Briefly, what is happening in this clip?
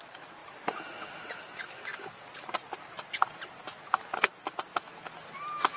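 Outdoor tree-canopy ambience.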